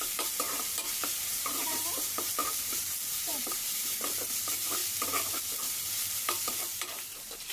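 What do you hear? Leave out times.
Curry masala frying and sizzling in a nonstick pan while a steel spoon stirs it, scraping and clicking against the pan.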